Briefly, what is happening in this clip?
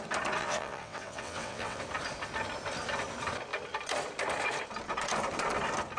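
Factory machinery clattering with quick irregular knocks and clicks, from a mechanical press running.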